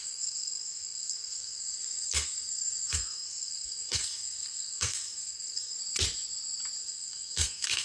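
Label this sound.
chopping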